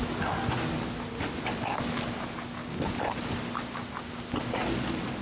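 Lop-eared rabbit biting and crunching a raw carrot, in four short bursts of crisp crunches about a second and a half apart.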